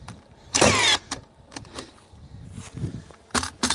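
Cordless framing nailer firing into the sill plate: a sharp shot about a second in, followed by the short whir of its motor re-cocking. Two lighter clacks come near the end.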